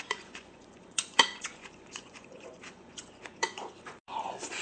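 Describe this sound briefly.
A wooden spoon clicking and scraping against a ceramic plate of rice, with chewing in between.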